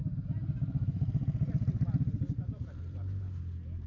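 Off-road engine idling with a quick, even putter that settles into a steadier low hum near the end.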